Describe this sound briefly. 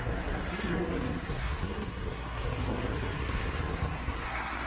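Diesel engine of a farm loading machine running steadily.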